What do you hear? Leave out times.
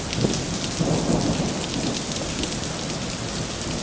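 Thunderstorm.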